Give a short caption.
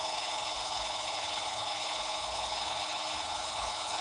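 Bosch PST 50 A jigsaw running steadily, mounted blade-up under a plywood table, cutting a wooden board. Its motor pitch dips slightly now and then as the blade takes the load of the cut.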